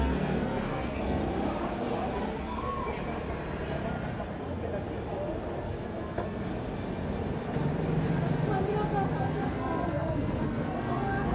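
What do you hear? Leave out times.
Street traffic: vehicles and motor scooters passing.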